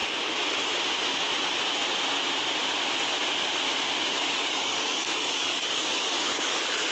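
Steady rush of a waterfall, a constant even hiss of falling water.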